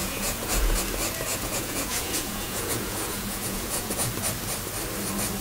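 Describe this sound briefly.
Green coloured pencil shading lightly on drawing paper.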